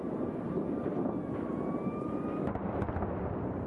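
Distant fireworks display, heard from about two kilometres away: a continuous rumble of echoing bursts, with a cluster of sharper bangs about three seconds in. Faint, thin whistles rise slowly above the rumble.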